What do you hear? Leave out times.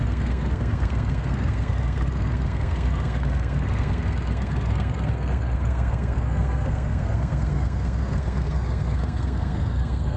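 Engines of several vintage tractors running steadily in a low rumble as they drive slowly past.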